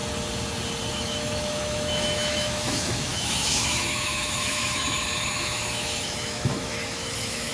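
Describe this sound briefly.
Steady mechanical drone of machinery running in a machine shop, carrying two steady hum tones.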